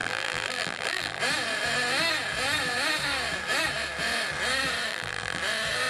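Radio-controlled Art Attack snowmobile's motor revving up and down over and over as it is driven, its pitch rising and falling about twice a second.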